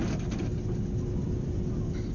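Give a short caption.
Road traffic noise, a steady low rumble.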